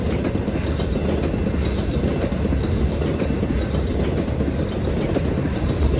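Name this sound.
freight train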